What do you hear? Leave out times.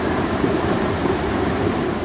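Mountain stream rushing over rocks and small cascades, a steady rush of water.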